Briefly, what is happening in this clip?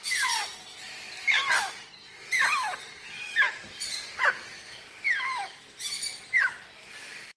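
Parrot chicks calling.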